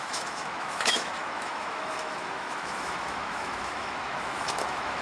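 Steady rushing noise of highway traffic, with scattered crackles of footsteps through tall weeds and a sharper snap about a second in.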